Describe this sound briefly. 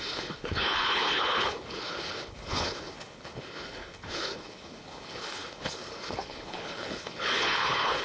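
Heavy breathing of a hiker climbing a steep mountain trail, close to the microphone.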